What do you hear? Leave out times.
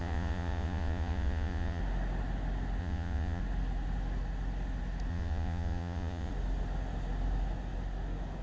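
Mercedes-Benz SLS AMG Roadster's V8 running steadily at idle, without revving.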